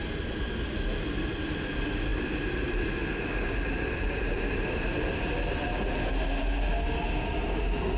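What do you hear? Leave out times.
Taipei Metro train noise.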